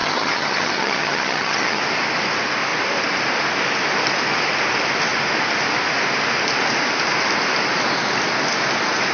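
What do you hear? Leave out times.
Heavy rain pouring steadily onto a flat concrete rooftop and the surrounding palm trees, an even, unbroken hiss.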